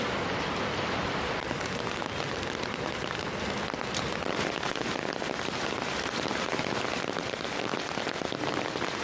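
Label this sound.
rain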